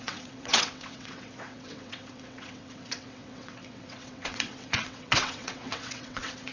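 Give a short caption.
Plastic vacuum-sealer bag crinkling and rustling as hands press and smooth mashed avocado flat inside it to push the air out, with scattered sharper crackles.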